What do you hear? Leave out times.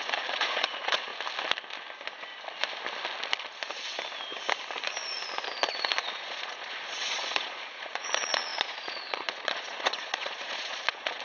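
Many New Year's fireworks going off at once across the city: a continuous dense crackle of firecrackers and rocket bursts.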